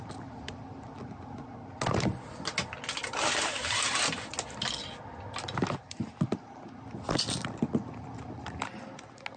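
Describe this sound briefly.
Handling noise: scattered clicks and knocks as things are handled close to the microphone.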